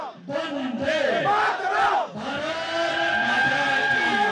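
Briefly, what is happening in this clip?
A man shouting slogans into a microphone over a loudspeaker PA, with a crowd shouting along. The shouts are long and drawn out.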